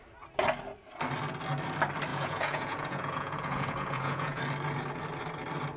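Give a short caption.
Washing machine drain pump running with a steady mechanical hum, a noise bad enough that the pump needs replacing.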